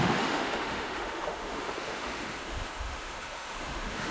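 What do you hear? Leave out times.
Small sea waves washing over rocks and stones at the shoreline.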